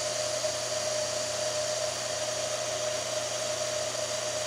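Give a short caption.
TIG welder arc burning on steel sheet while a plug weld is filled.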